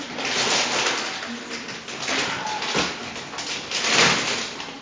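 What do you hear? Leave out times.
Electric hand mixer running steadily, its beaters whipping cream with cocoa powder and icing sugar into chocolate whipped cream.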